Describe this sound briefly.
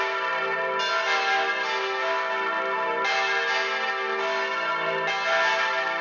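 Full peal of four swinging bronze church bells, cast by Rincker in 1953 and tuned e' g' a' c'', on straight yokes. Their clappers strike again and again in an irregular overlapping sequence, loud and close with the tones ringing on under each new stroke.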